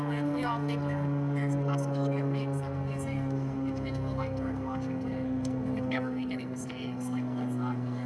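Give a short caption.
A motor vehicle's engine running nearby, a steady low hum that slowly drops in pitch, with indistinct voices in the background.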